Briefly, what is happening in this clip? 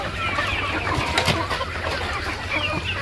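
A large flock of local free-range chickens clucking and calling all the time.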